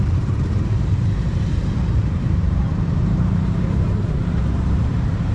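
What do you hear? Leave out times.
Motor scooter engine running close by, a steady low rumble, with street traffic around it.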